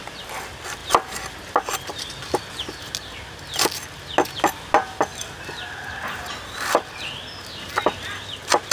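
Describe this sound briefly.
Cleaver chopping shallots and red chilli on a wooden board. It starts with a few scattered single knocks.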